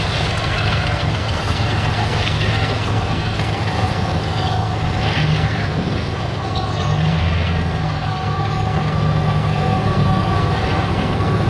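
Diesel-electric freight locomotive on an empty CSX coal train running with a steady low engine drone, with the rumble of empty hopper cars rolling over the rails.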